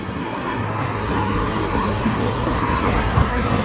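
City street traffic: a passing vehicle swells over the first couple of seconds and holds, over a steady low rumble.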